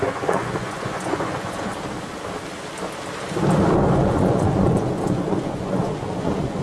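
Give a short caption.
Thunder rolling over steady rain in a thunderstorm.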